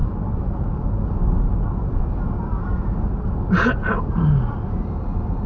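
Steady road and drivetrain noise inside a Smart fortwo's cabin while driving. About four seconds in there are two short, sharp sounds in quick succession, the second trailing off in a brief falling low tone.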